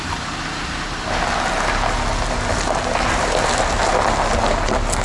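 Jeep Wrangler moving off at low speed: a steady low engine hum. From about a second in, its tyres crunch over gravel, and the sound grows louder.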